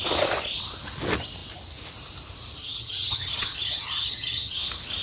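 Leafy plants rustling and snapping as they are picked by hand, heard a few times. Behind them, a high chirping call repeats about three times a second.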